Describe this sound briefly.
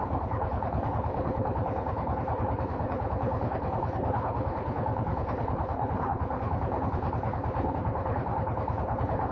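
Boat engine running steadily at a constant speed, with an even, rapid pulsing and a steady hum.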